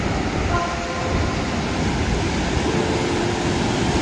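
Steady rumble of surf and wind buffeting the microphone, with a few faint brief tones about a second in and again near three seconds.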